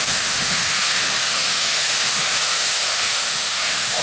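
Liquid poured into a hot iron kadai of frying chicken-leg masala, hissing and sizzling steadily as it hits the hot pan and boils up into a gravy.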